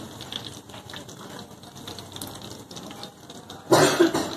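Fish pieces shallow-frying in hot oil in a pan, the oil sizzling with a fast, dense crackle of small pops. A brief louder clatter about four seconds in.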